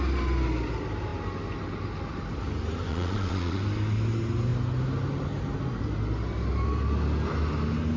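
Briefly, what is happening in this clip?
2009 NABI 40-LFW diesel-electric hybrid transit bus pulling away.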